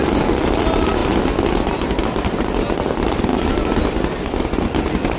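Aerial fireworks bursting in quick succession: a dense, continuous run of bangs and crackles.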